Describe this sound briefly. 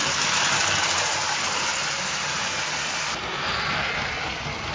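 LEGO 12-volt electric train (set 7740) running on its track: motor hum and wheels clattering over the rails, swelling and fading in loudness.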